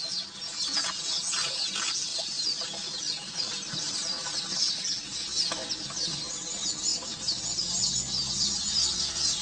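Dense, continuous chattering of many small birds: rapid short high chirps overlapping throughout.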